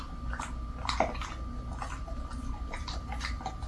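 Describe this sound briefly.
A Jindo dog chewing a treat: faint, irregular crunching clicks spread through the whole stretch.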